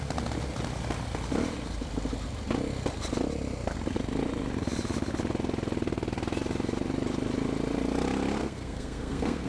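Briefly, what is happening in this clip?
Honda XR 250 Tornado's single-cylinder engine running through a Belparts Classic aftermarket exhaust while the bike is ridden, the revs climbing and dropping through the gears.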